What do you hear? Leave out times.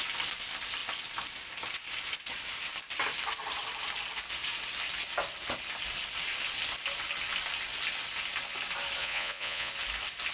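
Hot oil with cumin seeds sizzling steadily in a kadai as stuffed green capsicums are laid into it for the tempering, with now and then a soft knock as a pepper goes into the pan.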